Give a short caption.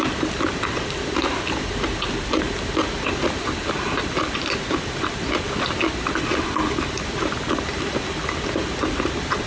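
Close-up mouth sounds of a person biting into and chewing a sesame-seed-bun burger: many small, quick wet clicks and smacks.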